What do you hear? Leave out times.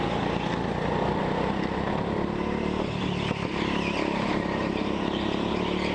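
Go-kart engine running hard under the onboard camera, its note rising and falling through the corners. The tyres squeal on the smooth indoor track several times as the kart slides through bends.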